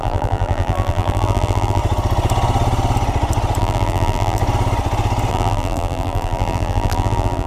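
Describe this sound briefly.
Royal Enfield Himalayan's 411 cc single-cylinder engine running steadily as the motorcycle is ridden along a dirt track.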